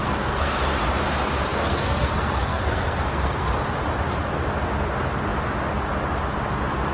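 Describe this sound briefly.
Steady road traffic noise, growing louder a few times as vehicles pass.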